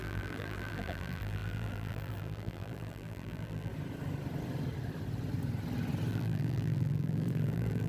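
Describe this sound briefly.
Honda PCX scooter being ridden along a street: a steady low drone of engine and road noise.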